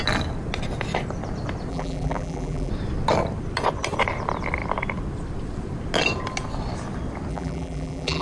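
Clay pots and bowls clinking and knocking as they are handled and set down on a table: several short, light knocks at irregular intervals.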